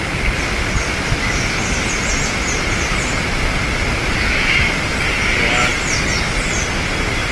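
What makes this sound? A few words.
bird chirps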